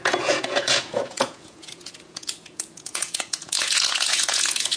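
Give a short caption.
A few light plastic clicks and knocks at the chime's open battery compartment.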